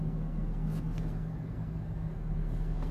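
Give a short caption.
A vehicle engine idling steadily, a low even hum.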